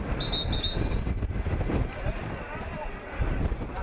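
Referee's whistle: two short, shrill blasts about half a second in, over a steady rumble of wind on the microphone and faint shouting from the pitch.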